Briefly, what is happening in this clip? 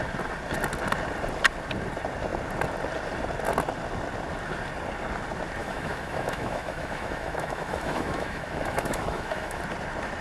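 Dog sled gliding along a packed snow trail: a steady hiss of the runners over snow, broken by a few short sharp clicks.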